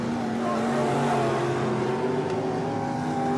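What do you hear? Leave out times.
Several IMCA Modified dirt-track race cars' V8 engines running hard at racing speed, overlapping pitches rising and falling as cars go by.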